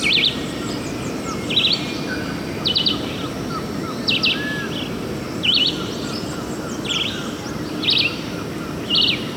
Pedra Grande, Cantareira - São Paulo - Brazil Atlantic Forest - Pedra Grande - city overview